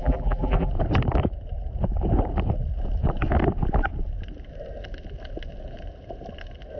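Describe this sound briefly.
Water sloshing and splashing around a waterproof action camera as it dips beneath the sea surface.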